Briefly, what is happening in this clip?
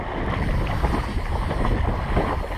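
Shallow stream water rushing and splashing around an angler wading in it, with wind buffeting the microphone.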